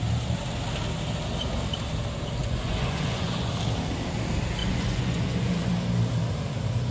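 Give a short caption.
Old Ford station wagon's engine running as the car pulls away, drives off down the street and comes back.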